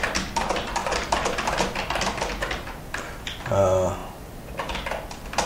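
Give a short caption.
Typing on a computer keyboard: rapid runs of keystrokes, pausing a few times between bursts.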